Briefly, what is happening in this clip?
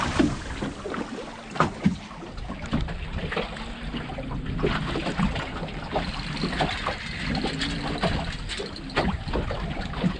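Wind on the microphone and water moving around a small fishing boat, with scattered knocks and clicks from handling gear aboard.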